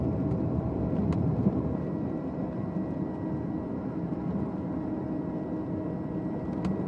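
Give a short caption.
A 1992 Renault 9 converted to electric drive, climbing a steep hill with no combustion engine running: steady road and tyre noise with a thin, steady high whine over it. A few sharp clicks break through.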